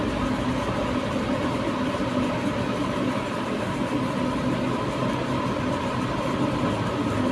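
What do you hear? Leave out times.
Steady rumbling hum and hiss from a speaker driven by a small add-on amplifier board fitted in place of a Sony home theatre's failed amplifier IC: the replacement board is now producing audio.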